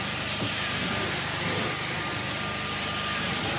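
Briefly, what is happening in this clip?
Carpet-extraction wand pulling water and air off the carpet: a steady loud hiss with a thin steady whine.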